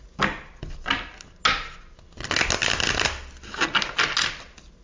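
A tarot deck being shuffled by hand: a string of short papery card bursts, thickest about two and a half to three seconds in.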